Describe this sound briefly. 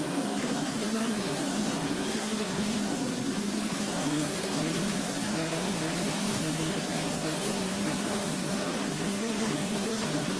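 Airboat engine and propeller running under way.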